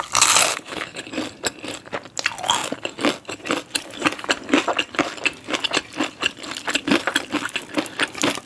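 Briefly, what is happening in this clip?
Crispy spicy fried chicken being bitten and chewed close to the microphone: dense crackly crunching, with several louder bites standing out.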